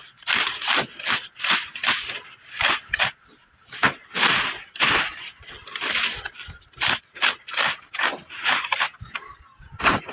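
Dry sugarcane leaves crackling and rasping as a small hand blade strips them from cut cane stalks, in quick irregular strokes about two or three a second. A low rumble comes in near the end.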